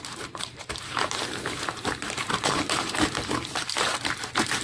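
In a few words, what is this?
plastic envelope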